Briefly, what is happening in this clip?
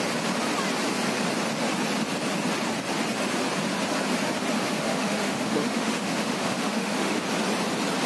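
Muddy floodwater rushing in a torrent: a steady, loud rush of water that does not let up.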